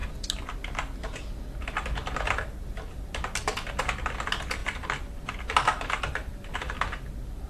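Typing on a computer keyboard: runs of quick key clicks broken by short pauses, with one last separate keystroke near the end.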